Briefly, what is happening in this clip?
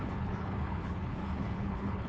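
Steady running noise of a VIRM double-deck electric train heard from inside the driver's cab: an even low rumble that holds steady throughout.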